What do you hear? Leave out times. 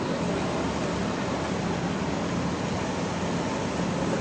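Steady city street traffic noise with a low, even engine hum.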